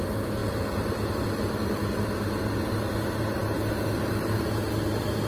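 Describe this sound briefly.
BEML crawler bulldozer's diesel engine running steadily under load as the dozer works the ore pile.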